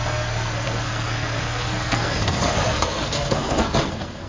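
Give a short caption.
Hoa Mai dump truck's diesel engine running steadily as it drives the hydraulic tipper raising the bed.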